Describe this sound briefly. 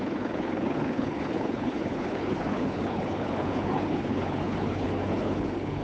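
CH-53 heavy-lift helicopter's rotors and turbines running, slowly fading as it flies off.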